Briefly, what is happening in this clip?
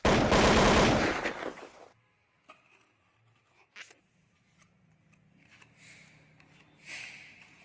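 Sharp taps.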